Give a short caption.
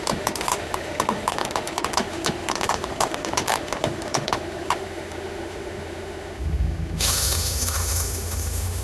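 A car tyre slowly rolling over and crushing a series of objects, with the car's engine running low underneath.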